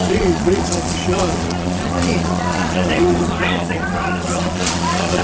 Cologne, Sudermanplatz, Deutschland - Market
At the market stand for fowl. Conversations between the market-woman and the clients, the sound of coins, women exchanging recipes how to prepare maize-fed chicken.